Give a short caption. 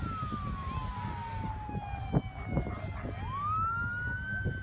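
Slow wailing siren of an airport crash fire-rescue truck.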